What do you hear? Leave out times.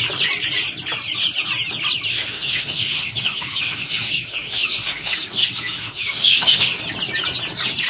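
A flock of three-week-old Sasso and Baladi chicks peeping continuously, many overlapping high chirps at once.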